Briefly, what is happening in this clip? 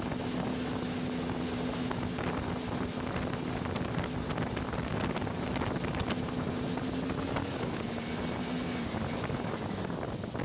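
Motorboat engine running steadily at towing speed over the rush of the churning wake, with wind buffeting the microphone.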